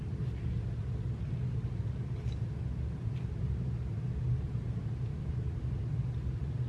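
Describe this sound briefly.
Steady low rumble with a faint hum running underneath, and a few faint, soft clicks of a knife cutting into an avocado.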